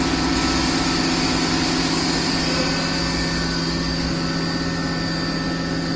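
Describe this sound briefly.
Haas Super Mini Mill CNC spindle running at a steady speed with a high whine.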